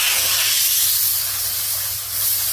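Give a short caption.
Airbrush spraying paint in a steady hiss of air, dropping away briefly several times as the spraying eases off.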